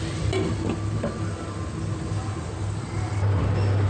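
Tomatoes and curry leaves sizzling faintly in oil in an aluminium kadai, with two sharp clinks about half a second and a second in as a glass lid is set onto the pan.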